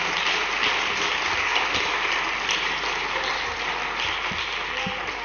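Audience applause, a steady clatter of many hands clapping that starts to fade near the end. A low thump sounds just at the start.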